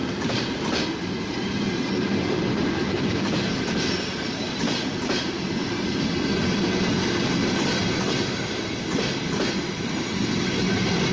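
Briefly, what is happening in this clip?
Passenger coaches rolling past close by: a steady rumble of wheels on rails, with sharp clacks, often in close pairs, as each bogie's wheels cross the rail joints.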